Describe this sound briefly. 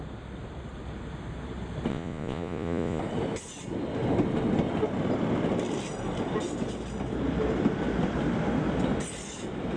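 Two coupled Class 156 Super Sprinter diesel multiple units pulling away under power and running past close by, their underfloor Cummins diesel engines working over the noise of the wheels on the rails.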